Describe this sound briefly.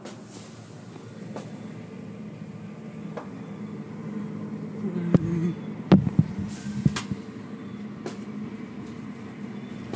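Automatic car wash tunnel machinery heard from inside a car: a steady low hum with scattered knocks and slaps against the car.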